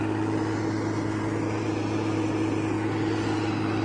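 Small petrol-engine blower machine running steadily with a constant hum, powering the petrol-and-air torch that preheats the rail ends for a thermite weld.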